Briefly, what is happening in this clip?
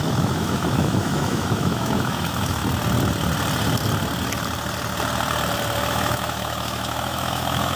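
Solis 4415 two-wheel-drive tractor's diesel engine running steadily under load while pulling a cultivator through the soil.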